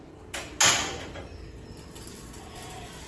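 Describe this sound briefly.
Portable gas stove being lit.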